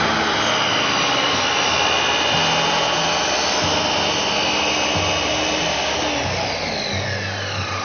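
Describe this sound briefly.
Corded circular saw with a Diablo blade cutting through a white plastic sheet, running steadily under load.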